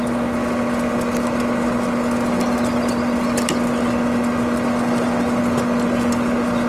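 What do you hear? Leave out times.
A 1984 Kenmore microwave oven running with a steady hum while an easy button burns inside it, with a few sharp pops from the burning plastic.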